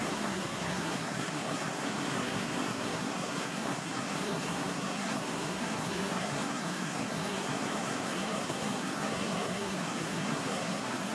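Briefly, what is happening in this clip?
Large MAN V-type diesel engine of a generator set running steadily on test, a loud, dense, unchanging engine noise with a strong low hum and a faint steady tone above it.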